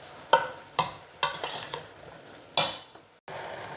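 Metal spoon stirring corn kernels and sliced mushrooms in a stainless steel pot, with several sharp clinks of the spoon against the pot's sides.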